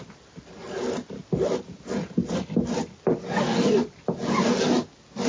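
Small plastic squeegee rubbing and scraping chalk paste across a silkscreen transfer laid on a burlap board, in a quick run of short, irregular strokes.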